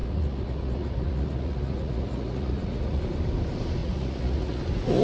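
Automatic tunnel car wash heard from inside the car's cabin: a steady low rumble as the hanging cloth mitter curtains and water spray work over the windshield, with the spray hiss growing near the end. A brief held voice-like tone comes near the end.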